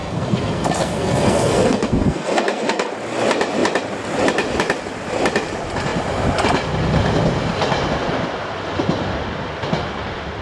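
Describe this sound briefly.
JR Shikoku 2700 series diesel railcar passing through the station at speed: rapid clatter of its wheels over the rail joints with the low drone of its diesel engines.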